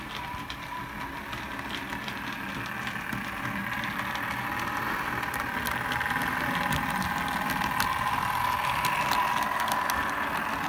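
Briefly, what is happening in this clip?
Model railway train, a green model diesel multiple unit, running on the track: a motor whine with fast small clicks of the wheels on the rails, growing louder as it comes close.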